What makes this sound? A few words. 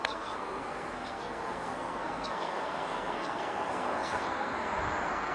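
bird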